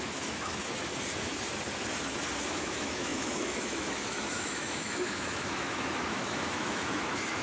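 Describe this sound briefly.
Freight train of covered hopper cars rolling past close by: a steady, loud noise of steel wheels running on the rails.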